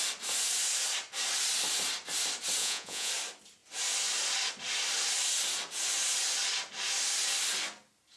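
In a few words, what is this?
scraper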